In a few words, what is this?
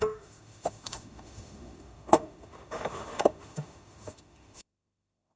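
cordless ratchet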